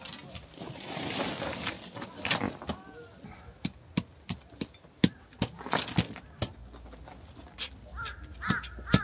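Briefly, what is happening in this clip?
Scattered knocks, clicks and rustles of camping gear being handled and set up.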